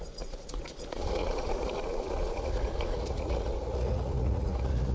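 Longboard wheels rolling fast over asphalt, a steady rumble that gets louder about a second in, with scattered light clicks.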